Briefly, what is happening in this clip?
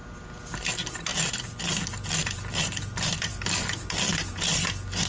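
Flat-blade screwdriver turning and seating small screws in a Holley 1904 carburetor's body: repeated short metallic scraping and clicking strokes.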